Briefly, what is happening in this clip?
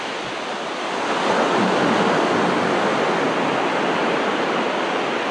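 Calm ocean surf: small waves breaking and washing up on the shore.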